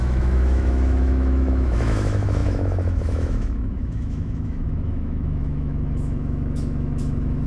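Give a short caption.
Bus diesel engine heard from inside the upper deck.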